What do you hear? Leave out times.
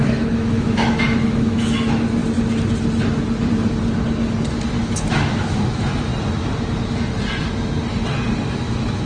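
Steady low hum of kitchen machinery, with a constant low tone, and a few faint light clicks and knocks scattered through it.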